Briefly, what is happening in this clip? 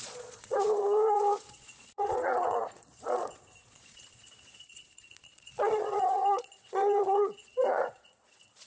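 A pack of blue basset hounds baying: about eight drawn-out, pitched bays, some from several hounds overlapping, as the hounds give tongue while working a scent.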